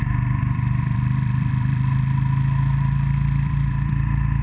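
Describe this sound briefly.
Vehicle engine running steadily under way, with road and wind noise, picked up by a camera mounted on the vehicle.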